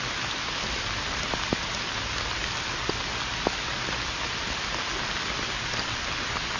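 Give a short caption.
Heavy, steady rain pouring down: a dense, even hiss, with a few sharper taps of single drops here and there.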